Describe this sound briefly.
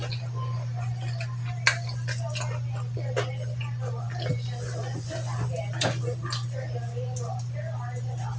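Chewing of sweet potato fries close to the microphone: scattered soft mouth clicks and smacks, a few sharper, over a steady low hum.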